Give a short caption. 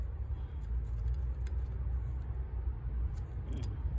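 Steady low rumble.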